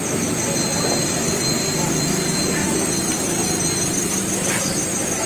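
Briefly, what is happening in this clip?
Insects chirring steadily in high continuous tones, over a low steady background hum.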